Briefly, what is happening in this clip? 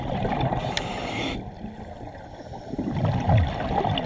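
Scuba diver's regulator breathing underwater.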